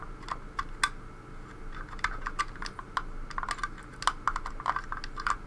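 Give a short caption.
Lock pick clicking and scraping against the plastic levers inside a 3D-printed lever lock as it is being picked, in quick, irregular light clicks.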